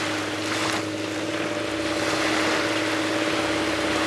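Small waves washing up onto a sandy beach, swelling and easing, over a steady low hum.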